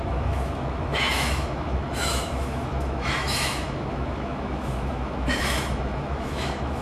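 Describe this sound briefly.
Women's heavy breathing while exercising.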